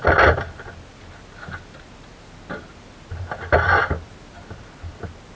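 Handling knocks and clatter from a plastic-and-metal LED work light and its folding stand: a loud clatter about half a second in, and another run of knocks around three and a half seconds in as it is set down on the workbench, with a few light clicks between and after.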